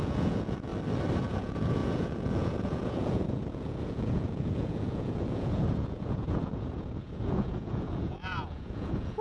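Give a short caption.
Polaris Ranger XP 1000 side-by-side's twin-cylinder engine running under load while driving over snow, with a dense rumble and rattle from the ride.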